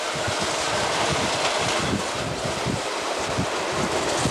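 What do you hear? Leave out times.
Sydney single-deck electric train running at speed, heard from on board: a steady rush of wheel and rail noise with wheels clattering irregularly over rail joints, while another train runs alongside.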